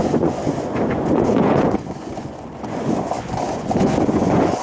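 Skis scraping and hissing over snow through a run of turns, swelling about once a second, with wind buffeting the microphone.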